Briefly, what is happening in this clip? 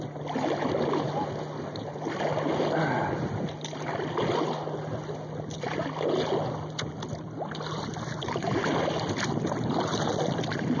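Kayak paddle strokes.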